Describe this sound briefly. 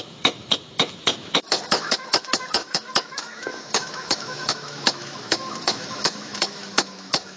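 Hammers striking a red-hot leaf-spring steel cleaver blank on a steel post anvil, sharp ringing blows.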